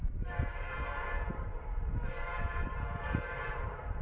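Locomotive air horn sounding two long blasts of about a second and a half each, with a brief gap between, over a low rumble.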